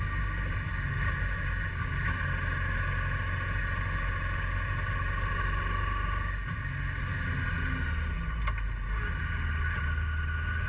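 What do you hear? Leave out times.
Honda Transalp 650's V-twin engine running steadily while the motorcycle is ridden along the road. Its pitch drops and picks up again a few times with changes of speed, over a constant rush of road and wind noise.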